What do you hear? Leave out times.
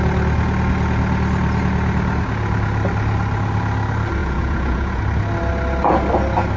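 Diesel engine of an ASEA GDA 63 forklift running, its engine note shifting several times as the forks are worked and lowered.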